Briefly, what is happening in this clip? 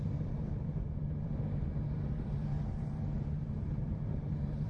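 Yamaha N-Max 125 scooter's single-cylinder four-stroke engine running at a steady cruising speed, with wind rushing past the microphone.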